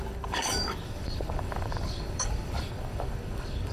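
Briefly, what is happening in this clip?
Iron poles of a Naturehike NH20PJ208 folding fire rack clinking against each other as they are handled and packed into their fabric carry bag: a handful of separate sharp metallic clinks.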